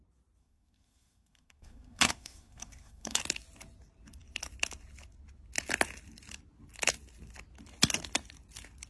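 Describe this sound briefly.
Hands squeezing and working slime.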